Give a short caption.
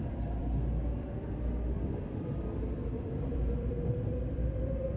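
Taipei Metro C381 steel-wheel train heard from inside the car while under way: a steady rumble of wheels on rail.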